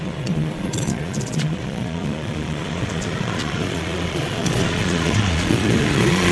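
A few light metallic clicks as a thin pick works inside a scooter's starter one-way clutch, over a steady low background rumble that swells near the end.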